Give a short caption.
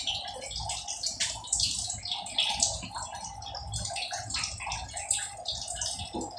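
Scattered small clicks, crackles and rustles of electrical wire being handled, bent and twisted close to the microphone while it is readied for connection to a water-pump pressure switch.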